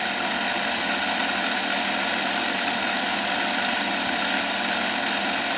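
A steady, unchanging hum with a few constant tones in it.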